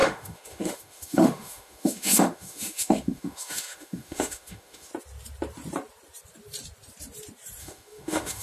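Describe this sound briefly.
Plastic spotlight lamp holders and a switch being handled and set down on a wooden board: a series of irregular knocks and clicks.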